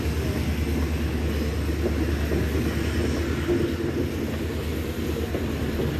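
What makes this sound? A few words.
diesel train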